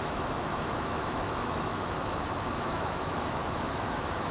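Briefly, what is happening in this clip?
Steady engine noise of a close-by delivery truck.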